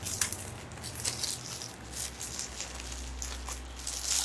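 Plastic shrink-wrap crackling and crinkling as it is peeled and torn off by hand, a run of many short, sharp crackles.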